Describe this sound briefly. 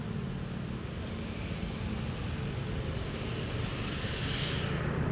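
Busy road traffic.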